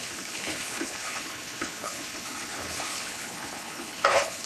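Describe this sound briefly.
Diced potatoes and onions sizzling in oil in a frying pan while being stirred with a spatula: a steady frying hiss with intermittent scrapes and knocks of the spatula against the pan.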